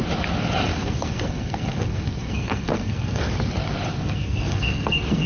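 Scattered light knocks and clicks of handling inside a plastic kayak, the clearest about two and a half seconds in, over a steady low rumble.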